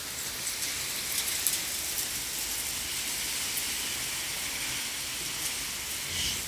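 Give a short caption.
Steady rain, an even hiss throughout.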